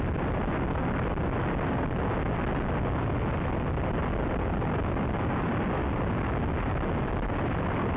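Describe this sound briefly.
Steady, loud wind rush on the microphone of a camera mounted outside a moving Honda Integra Type R, mixed with tyre and road noise.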